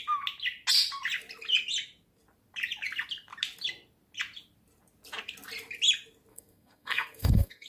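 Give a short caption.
Budgerigar chatter.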